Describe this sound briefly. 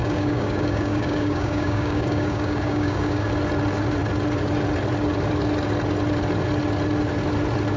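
Wood lathe motor running steadily with an even hum, while sandpaper hisses against the spinning oak handle.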